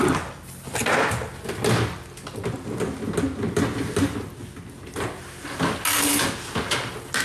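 Scattered knocks, scrapes and rustles of toys and household objects being handled and put away, with a longer sliding rustle about five and a half seconds in.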